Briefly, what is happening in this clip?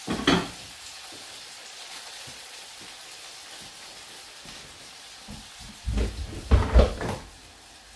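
Sea bass fillets frying in butter in a frying pan, a steady sizzle. A metal spoon clatters and scrapes against the pan several times.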